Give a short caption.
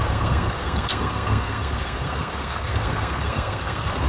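Wrecker tow truck's engine idling steadily. A handful of light metal clicks come from the fifth-wheel tow adapter as it is handled.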